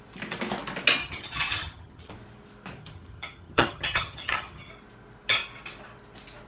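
Dishes and cutlery clattering in a kitchen: a run of clinks and knocks early, then sharper single knocks about four seconds in and again near six seconds.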